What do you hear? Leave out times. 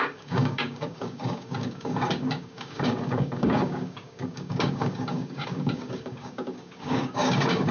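The Ender 7 3D printer's top section being shifted and pressed onto its frame uprights: irregular scraping, rubbing and knocks. It will not seat because a screw head at the top does not line up with its hole, so the top wobbles.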